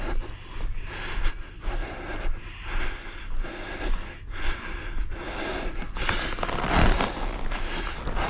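Heavy breathing close to the microphone, about one breath a second, winded after a calf-roping run.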